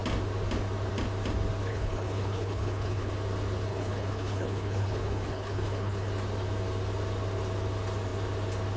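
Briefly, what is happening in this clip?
A utensil clinking a few times against a small ceramic bowl while avocado is scooped into it.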